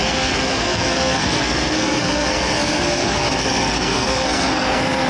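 Fast-flowing muddy floodwater rushing past, a steady, even rush of water.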